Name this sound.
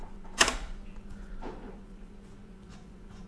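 keyboard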